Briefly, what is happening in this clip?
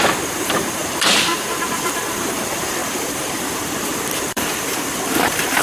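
Bamboo poles and slats knocking and clacking against each other as they are handled and fitted to a bamboo shelter frame: about ten separate sharp knocks spaced irregularly.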